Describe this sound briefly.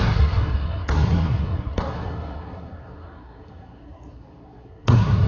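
Basketball bouncing on a hardwood gym floor, each bounce ringing on in the gym's echo.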